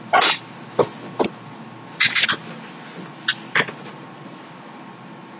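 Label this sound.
scuffling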